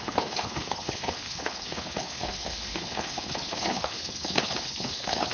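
Hot cooking oil sizzling on a gas stove: a steady hiss with frequent irregular pops and crackles.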